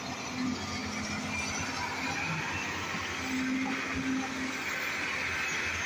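Hyundai Robex crawler excavator running close by, its diesel engine and hydraulics working steadily as the boom swings and the bucket works a heap of mud. The noise swells briefly about half a second in and again around three and a half seconds in.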